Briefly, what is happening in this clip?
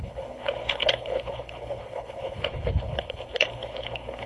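Amplified scraping and small clicks of a lock pick working the rotors inside an EVVA MCS magnetic lock, picked up by an amplifier pressed against the lock, while a rotor refuses to set.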